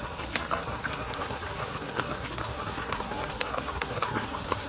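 Spicy dumpling hot-pot broth bubbling at a rolling boil in a small aluminium saucepan, a steady stream of small pops and bubbling.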